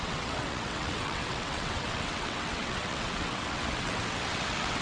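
Small rocky waterfall cascading close by: a steady, even rush of water.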